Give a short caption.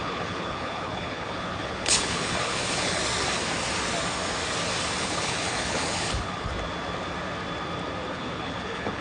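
A jet of water from a firefighting hose splashing down onto canal water, a steady hiss.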